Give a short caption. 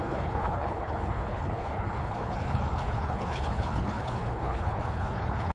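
Steady low background rumble and hiss.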